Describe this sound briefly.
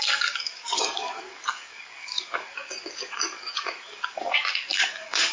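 Close-miked eating sounds of creamy fettuccine carbonara: wet chewing and slurping as the noodles are drawn into the mouth, in short scattered bursts.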